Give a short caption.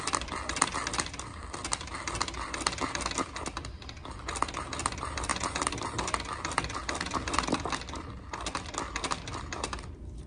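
Treadle sewing machine stitching.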